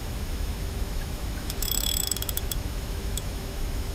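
Spinning reel on an ultralight rod being cranked during a jig retrieve: a quick run of small mechanical clicks about two seconds in, then a single click, over a low wind rumble on the microphone.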